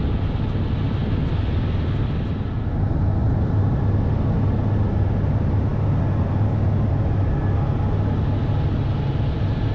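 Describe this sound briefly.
Helicopter cabin noise in flight: the engine and rotor drone loudly and steadily, with a thin, steady high whine.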